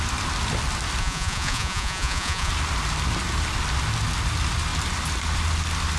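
Steady rain pattering on wet paving and a plastic sheet, with scattered faint drop ticks, over a low steady rumble.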